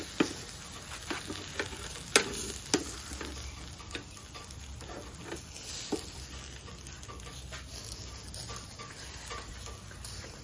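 Kebabs grilling over a charcoal fire: irregular crackles and pops as marinade and fat drip onto the hot coals, most frequent in the first three seconds and sparser after, over a steady low rumble.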